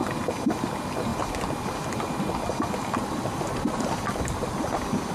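Hot mud pool bubbling: irregular plops as gas bubbles burst through the thick grey mud, a few a second.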